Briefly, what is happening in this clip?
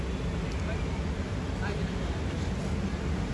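Street noise: a loud, steady low rumble of traffic, with people's voices calling out over it.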